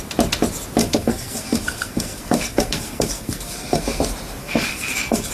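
Dry-erase marker writing on a whiteboard: a quick run of short strokes and taps, with a few brief squeaks of the tip.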